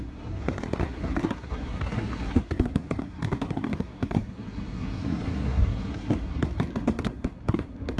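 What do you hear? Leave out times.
Zambelli aerial fireworks display: a rapid, overlapping barrage of shell bursts and bangs.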